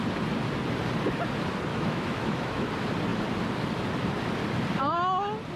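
Whitewater rushing steadily over and between river boulders in a small rapid. About five seconds in, a person's voice cries out over it.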